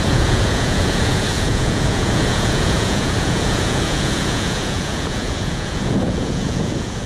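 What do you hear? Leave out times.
Big ocean waves breaking against coastal rocks: a loud, continuous rushing of surf and white water that swells a little at times, with wind buffeting the microphone.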